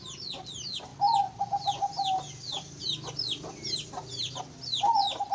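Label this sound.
dove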